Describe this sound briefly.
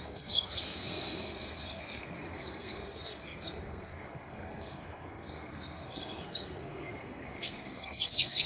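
Chestnut-capped blackbird (garibaldi) singing in three short bouts of quick high notes, with long pauses between, over steady outdoor background noise.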